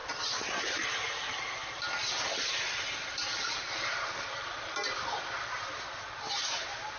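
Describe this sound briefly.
Raw chicken being mixed with spices in a metal bowl: wet rustling and squishing, broken by sharp metal clinks several times.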